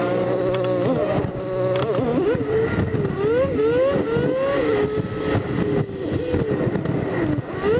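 Smart Roadster Coupé's three-cylinder engine, heard from inside the car and sped up eight times into a high buzzing drone. It starts as a steady hum while the car waits in traffic. From about two seconds in it turns into quick, repeated rising and falling sweeps as the car pulls away and changes gear.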